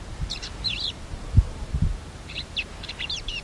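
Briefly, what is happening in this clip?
Woodchat shrike singing: quick, scratchy chattering phrases in three spells. Low thumps come in between.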